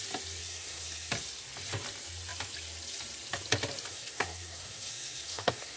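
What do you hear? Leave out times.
Kitchen tap running steadily into a plastic bowl of soapy water in a stainless steel sink while juicer parts are scrubbed, with scattered clinks and knocks of the plastic parts against the bowl and sink, the loudest one late on.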